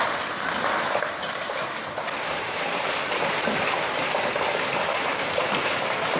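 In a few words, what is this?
rain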